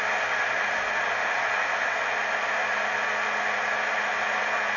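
Small personal blender running steadily, its motor whirring as it blends frozen fruit, spinach and water into a smoothie, nearly done.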